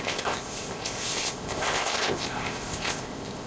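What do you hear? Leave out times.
Snack packaging being handled, crinkling and rustling in short bursts.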